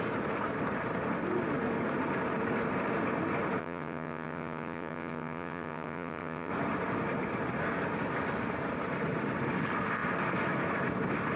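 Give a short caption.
Car driving on a wet road in rain: steady tyre and road noise with a faint steady hum.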